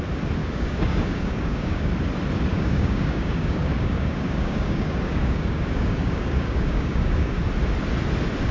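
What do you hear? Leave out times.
Wind buffeting the camera microphone in a low, gusting rumble, over the steady wash of ocean surf.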